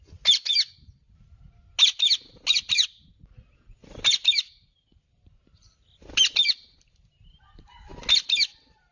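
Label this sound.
parakeet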